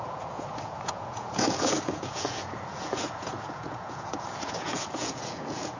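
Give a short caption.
Hands handling an oxygen sensor wiring harness and pushing it into its plastic retaining clips. Scattered small clicks and rustles, with three louder scraping rustles.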